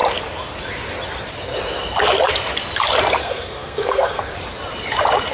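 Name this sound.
water splashing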